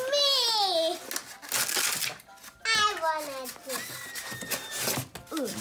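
A young child's high voice making two long, gliding wordless vocalizations, with a brief rustle of plastic packaging about two seconds in.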